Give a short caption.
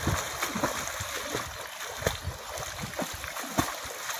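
Water splashing and sloshing in uneven strokes as a person swims in a farm pond.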